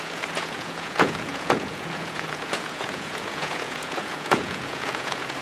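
Steady rain falling, with single louder drops striking close by now and then, and a faint low hum underneath.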